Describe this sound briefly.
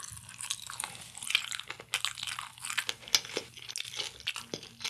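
Crispy honey-glazed fried chicken (Kyochon Honey Combo) being bitten and chewed close to the microphone: a dense run of crackling crunches.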